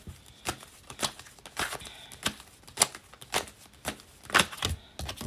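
A tarot deck being shuffled and handled, with cards drawn from it: a series of irregular crisp card clicks and snaps, about a dozen of them.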